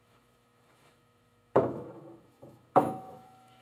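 A steel raised-floor tile, held on a suction-cup lifter, being set down with two sharp knocks about a second apart, each leaving a short metallic ring, with a faint tap just before the second.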